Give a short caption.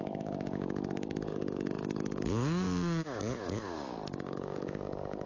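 Chainsaw cutting a limb of a dead white oak.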